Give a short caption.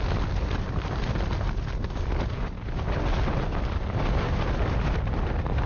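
Storm-force wind battering a broken tent: a loud, continuous rush of wind with shaking, flapping tent fabric and heavy wind buffeting on the microphone. It surges and eases in gusts, dipping briefly a few times.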